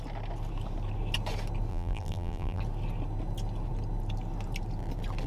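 Chewing and small crackles and clicks of food being handled in styrofoam takeout boxes, over a steady low hum inside the car cabin. A short voiced hum near the end.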